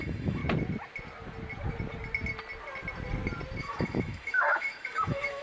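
Hunting hounds baying in drawn-out, wavering cries, with a faint repeating high ringing under them, mixed with rustling and knocks as the hunter moves through the brush.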